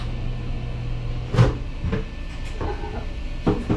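Kitchen clatter at the stove: a few sharp knocks of cookware, the loudest about one and a half seconds in, over a steady low hum.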